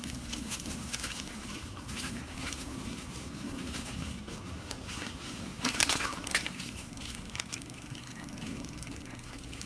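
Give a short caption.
Wet fallen leaves crunching and rustling under movement along a leaf-covered path and grass, with a steady low rumble underneath.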